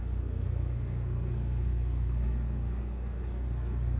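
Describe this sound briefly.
Steady low hum of a standing JNR-era 455/413 series electric train's onboard equipment, heard inside the car.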